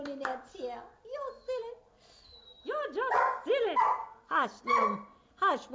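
A dog barking, with softer whine-like calls in the first two seconds, then a run of about six loud, sharp barks in the second half.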